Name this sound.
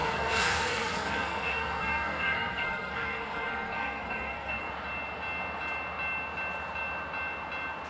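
crossing bell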